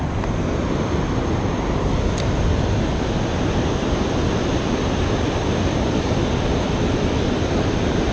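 Steady rushing noise of river water flowing below a dam, mixed with wind on the microphone. A single faint click about two seconds in.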